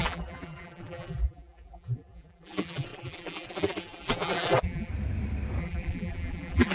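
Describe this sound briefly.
Objects cracking and crunching under a car tyre in a run of short clips.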